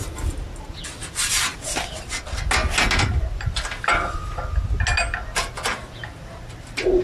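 Light clicks, scrapes and rustles of sheet metal and a metal strip being handled and set in a bench vise, with a couple of brief ringing metallic notes.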